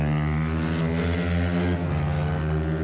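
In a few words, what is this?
motorcycle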